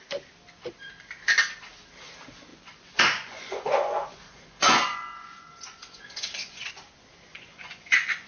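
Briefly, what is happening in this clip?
Eggs knocked against the rim of a stainless steel bowl, the bowl ringing briefly after each knock.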